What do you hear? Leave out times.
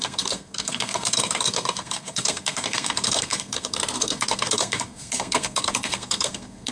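Fast, continuous typing on a Roccat Ryos MK mechanical keyboard with Cherry MX Black linear switches: a dense clatter of keystrokes and keycaps bottoming out.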